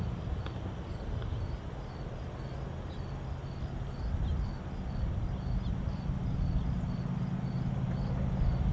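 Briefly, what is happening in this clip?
Norfolk Southern mixed freight train rolling past: a steady rumble of the cars on the rails, with a steady low hum under it.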